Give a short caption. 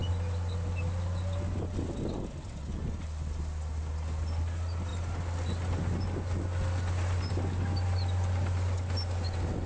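Shantui crawler bulldozer's diesel engine running under load as it pushes soil, a steady deep drone whose note rises and falls gently.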